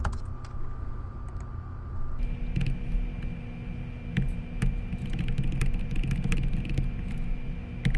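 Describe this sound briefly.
Typing on a computer keyboard: irregular runs of keystrokes with short pauses between them.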